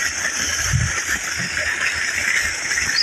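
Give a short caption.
Open-field ambience: a steady high hiss.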